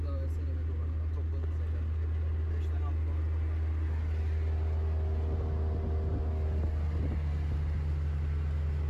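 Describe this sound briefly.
Car engine noise at highway speed, heard from inside a moving car.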